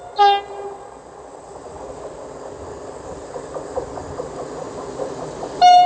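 Red Softrans electric multiple unit approaching on the curve. It gives a short horn toot about half a second in, its wheels rumble louder on the rails as it nears, and a second, louder horn toot sounds near the end.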